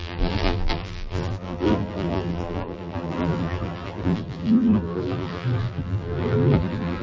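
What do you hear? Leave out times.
Loud, uneven rumbling wind buffeting on the microphone aboard a small paramotor airboat, with a few sharp knocks scattered through it.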